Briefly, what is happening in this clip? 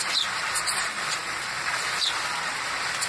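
Steady wind noise buffeting the microphone.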